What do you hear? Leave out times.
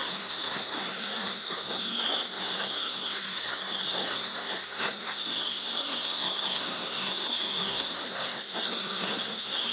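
Ego battery-powered multi-tool with a string trimmer attachment running steadily, its nylon line whipping through thick kikuyu grass. It makes a high, hissing whine that wavers slightly in pitch, with a few sharp ticks from debris.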